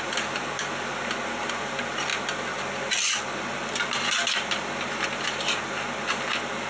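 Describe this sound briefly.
Scattered metallic clicks and short scrapes of a long-shafted driver turning the heatsink screws down onto a new Xeon CPU in a Mac Pro processor tray. A steady faint hum runs under it.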